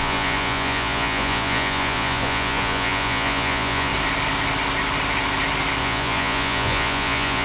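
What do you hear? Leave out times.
An engine running steadily at an even speed.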